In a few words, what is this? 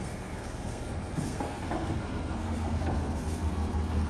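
truck engine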